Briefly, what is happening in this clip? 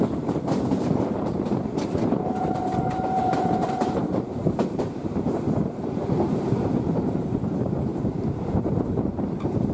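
Indian electric multiple-unit local train running at speed, heard from its open doorway: a steady rumble with wheels clicking over rail joints.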